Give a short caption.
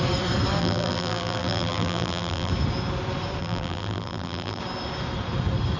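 DJI Phantom quadcopter in flight, its four electric motors and propellers giving a steady whirring whine whose pitch wavers as it holds its hover, over a low wind rumble on the microphone.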